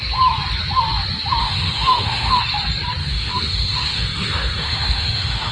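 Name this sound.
bird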